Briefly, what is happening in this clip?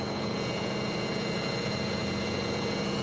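Fishing boat's engine running steadily.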